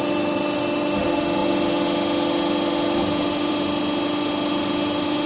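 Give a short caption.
Hydraulic test bench pump unit running with a steady hum, driving a double-acting telescopic hydraulic cylinder as its rod extends under pressure.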